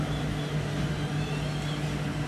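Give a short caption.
Steady low engine-like drone from a radio-controlled Volvo six-wheel dump truck as it raises its tipper body and tips out its load of soil.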